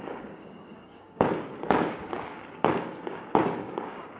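Fireworks exploding: four sharp bangs starting about one and a half seconds in, a half-second to a second apart, each trailing off in a long echo.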